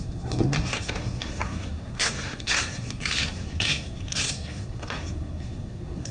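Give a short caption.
A sheet of paper being folded and creased by hand on a wooden tabletop.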